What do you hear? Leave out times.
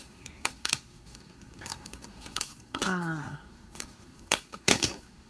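Thin laser-cut plywood puzzle pieces clicking and snapping as they are pressed out of their sheet: about a dozen sharp, irregular clicks.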